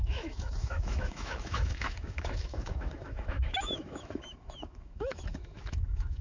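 Dog panting close to the microphone. A short high squeak about four seconds in is the loudest moment, and a fainter falling squeak follows about a second later.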